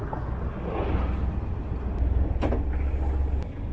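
A sailboat's engine running at low revs while its cockpit control lever is worked, with a sharp knock about two-thirds of the way through and a lighter click a second later.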